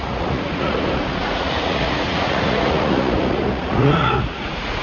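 Waves breaking and surf washing up over the sand, with wind on the microphone. A brief low voice sound comes about four seconds in.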